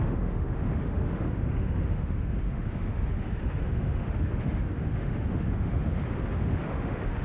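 Wind rushing over the camera microphone of a paraglider in flight: a loud, steady buffeting rush, heaviest in the low end.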